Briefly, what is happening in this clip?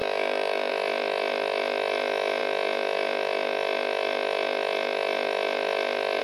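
Electromagnetic field picked up by a hand-held copper-wire loop antenna and played through a small portable amplified speaker.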